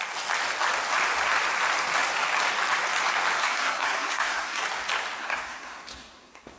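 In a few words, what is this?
applause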